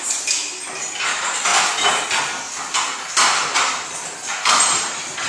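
Irregular clattering and knocking of Pilates reformer carriages and their springs as several people push the sliding carriages back and forth, about one to three knocks a second.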